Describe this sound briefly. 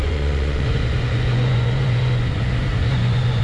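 Yamaha XSR900 inline-three engine on its stock exhaust, with its smooth sewing-machine note, pulling up through the revs several times and dropping back between pulls as the bike is ridden through twisty road. Wind noise runs underneath.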